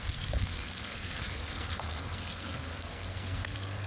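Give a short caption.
Walnut paste being worked by hand in an unglazed clay grinding dish.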